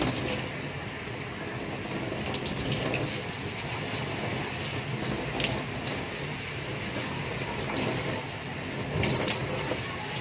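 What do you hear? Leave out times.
Tap water running steadily into a stainless steel sink, splashing over gloved hands as an ink-soaked part is rinsed under the stream. A few sharp clicks sound over the running water.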